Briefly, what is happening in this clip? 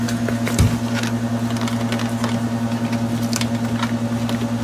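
Power wire being fished under plastic door-sill trim: scattered light clicks and rustles of cable and trim over a steady low hum.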